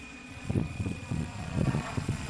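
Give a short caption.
Radio-controlled scale Bell 222 model helicopter on Hirobo Sceadu mechanics flying at high rotor speed.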